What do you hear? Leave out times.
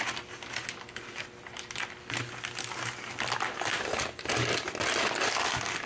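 A sheet of printed paper crinkling in irregular bursts as it is crumpled, pressed into wet spray paint and lifted off, with quieter pauses between the bursts: the crumpled-paper texturing step of spray paint art.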